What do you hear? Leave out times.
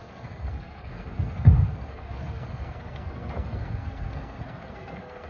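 Autocar ACX garbage truck with a Labrie Automizer side-loading arm at work: engine running while the hydraulic arm lifts and dumps wheeled trash carts, with sharp bangs and clanks of cart and arm against the hopper.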